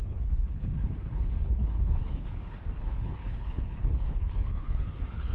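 Boeing 737-800's CFM56 jet engines spooling up for takeoff: a deep rumble, with a whine that climbs in pitch from about three and a half seconds in.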